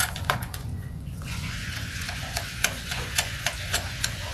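Light metal clicks and taps as small bolts and rubber shock mounts are handled and fitted to a small engine's mounting bracket, then a run of evenly spaced light ticks, about three a second, over a faint steady hiss.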